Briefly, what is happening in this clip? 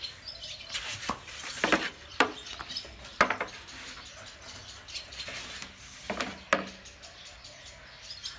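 Clatter of a rolling pin knocking on the board as dough is rolled out thin: a handful of short, sharp knocks at uneven gaps.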